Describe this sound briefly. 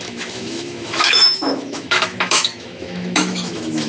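Oxy-acetylene cutting torch hissing steadily as it burns through a steel bracket.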